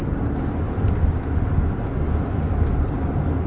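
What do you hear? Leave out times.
Steady low road and tyre rumble heard inside the cabin of a Waymo Jaguar I-PACE electric car driving at speed, with no engine sound.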